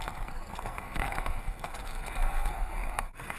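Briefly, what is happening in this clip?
Mongoose mountain bike being ridden on paved road: steady tyre and wind noise with scattered rattles and knocks from bumps.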